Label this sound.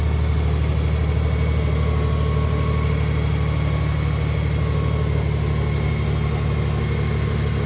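motorcycle engine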